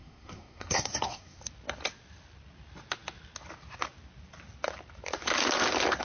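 Handling noise right at the microphone: scattered clicks and knocks of marker pens against a plastic case, then about a second of rustling and crinkling as a hand rummages through them near the end.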